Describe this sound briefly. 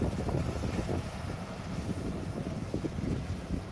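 Kubota rice combine harvester running steadily under load as it cuts and threshes rice: a continuous low engine and machinery hum, with wind gusting on the microphone.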